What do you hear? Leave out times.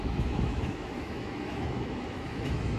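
Double-stack intermodal freight train cars on the rails, a steady rumble of wheels and cars.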